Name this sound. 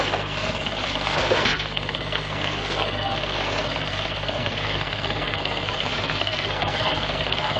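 mechanical whir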